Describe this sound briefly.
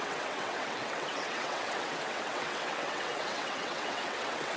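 Steady, even hiss of water, like rain or a running stream.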